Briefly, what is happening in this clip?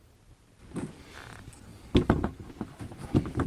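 An oar being fitted into the plastic oarlock on an inflatable boat's tube: a run of knocks and clatters of the oar shaft against the oarlock and boat.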